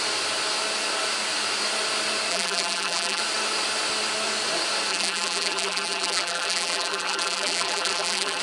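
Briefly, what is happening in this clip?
Countertop blender running at speed, puréeing butternut squash soup.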